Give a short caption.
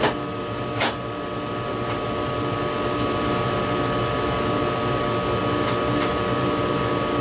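Steady electric hum and hiss inside the driver's cab of an ICE high-speed train, a mix of held tones over an even noise.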